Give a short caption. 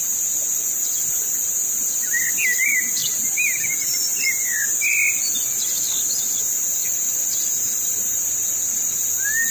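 Steady high-pitched drone of insects.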